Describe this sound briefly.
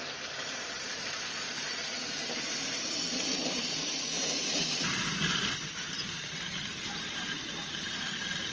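TOMY Trackmaster battery-powered toy trains running on plastic track: a steady motor-and-gear whir mixed with the rattle and clicking of wheels and trucks over the track joints. The sound changes character abruptly a few times.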